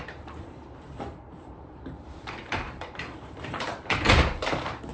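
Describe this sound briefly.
Clunks and clatters of a stainless-steel wet/dry shop vacuum being handled and set up. After a short break, its motor is switched on.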